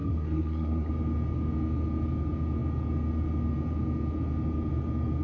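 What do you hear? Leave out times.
Cabin noise of a Boeing 737-800 climbing out, heard over the wing: the steady, loud roar of its CFM56-7B jet engines and the airflow, with a steady high whine running through it.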